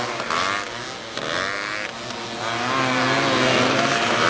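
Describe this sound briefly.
Engines of several small off-road racing buggies, revving up and down as they race around a dirt track, with several pitches overlapping.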